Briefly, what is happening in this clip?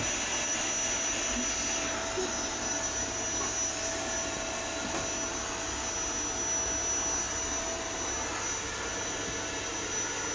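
Household vacuum cleaner running steadily.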